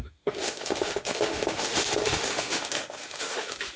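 Plastic packaging crinkling and rustling as a wrapped garment is pulled out of a cardboard box: a dense crackle starting about half a second in and fading near the end.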